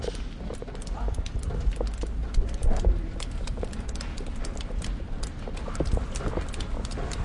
The Runner on Castle Stairs
On the old castle stairs one can meet fast runners in the evening. After the midnight last tourists disappear and you could have the feeling that the mystic atmosphere, which unfortunately got lost long time ago.
11 January 2011, 13:08